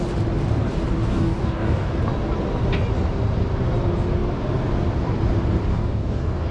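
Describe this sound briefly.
Busy exhibition-hall ambience: the voices of many visitors blending into a steady murmur over a low hall rumble, with a few faint clicks.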